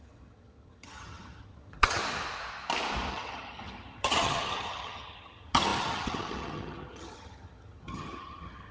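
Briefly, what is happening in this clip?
Badminton rackets striking the shuttlecock in a doubles rally.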